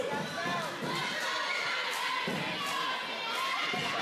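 Spectators in a gymnasium shouting and cheering, several voices at once, growing louder about a second in, with a few thuds.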